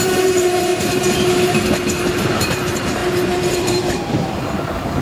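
Diesel multiple unit passing close at speed: a steady engine and drive hum with wheels clicking over the rail joints, easing off as the train moves away. Shortly before the end the sound cuts abruptly to a much quieter low rumble.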